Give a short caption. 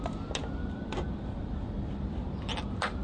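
Braided fishing line sawing through the foam adhesive behind a chrome car emblem on a trunk lid, giving a handful of short, sharp scratchy clicks.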